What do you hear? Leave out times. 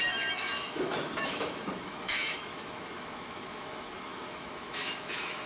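Steady drone of pipe-coating plant machinery with a faint steady hum, broken by sharp metallic clangs that ring briefly.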